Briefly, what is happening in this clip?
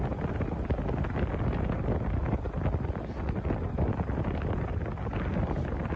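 Wind buffeting the microphone on a moving motorcycle: a loud, dense, fluttering rush.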